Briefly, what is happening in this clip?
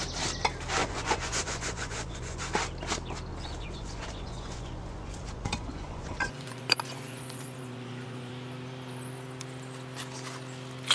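Flat stones and soil being worked by hand in a shallow dirt pit.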